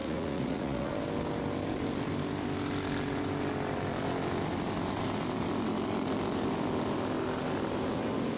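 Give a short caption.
Several small 120cc kids' race snowmobiles running together, their engines buzzing, with overlapping pitches that rise and fall as the sleds speed up and slow down.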